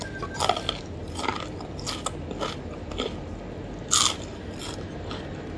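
Crunching and chewing of a crispy fried wonton (pangsit) being bitten into and eaten: irregular crisp crunches, the loudest about four seconds in.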